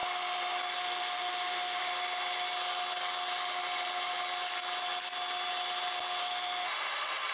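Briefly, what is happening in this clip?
Metal lathe running while a twist drill in the tailstock chuck bores into a spinning naval brass gear blank: a steady machining noise with a steady whine.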